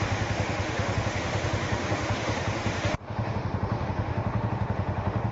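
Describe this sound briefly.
An engine running steadily with a fast, even pulse.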